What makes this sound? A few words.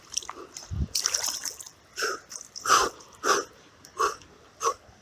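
splashing and gasping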